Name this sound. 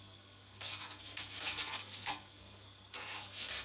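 griddle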